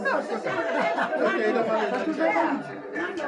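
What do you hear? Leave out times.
Several people talking at once in overlapping conversation, with no pause.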